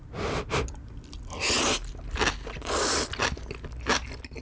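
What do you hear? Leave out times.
Close-miked eating of Jjapaghetti noodles with green onion kimchi.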